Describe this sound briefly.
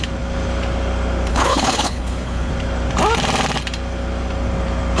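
Air impact wrench spinning up and hammering the planetary cover bolts tight on a Cat 740 rock truck's wheel end. It comes in about nine short bursts, each rising in pitch as it spins up, over a steady low hum.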